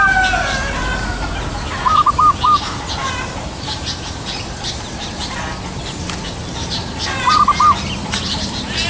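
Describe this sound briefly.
Zebra doves cooing.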